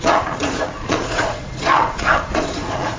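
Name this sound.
spatula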